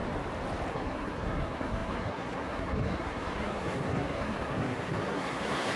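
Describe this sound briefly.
Ocean surf washing on the shore, with wind buffeting the microphone.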